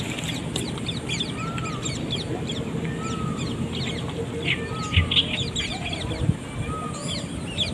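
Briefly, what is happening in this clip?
Wild birds chirping and calling.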